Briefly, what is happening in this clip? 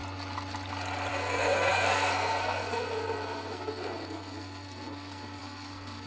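Single-serve coffee maker brewing into a ceramic mug.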